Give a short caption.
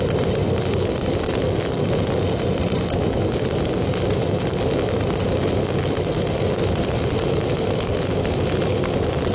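Stick (SMAW) welding arc crackling steadily and without a break as the electrode is dragged along a lap joint.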